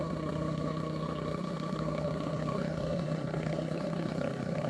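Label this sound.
generator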